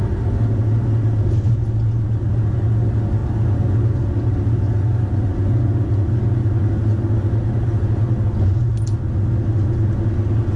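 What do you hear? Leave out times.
Steady low rumble of a car driving at about 40 mph, heard from inside the cabin: road and engine drone.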